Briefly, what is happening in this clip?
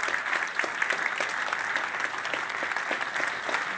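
A large indoor audience applauding steadily, many hands clapping at once.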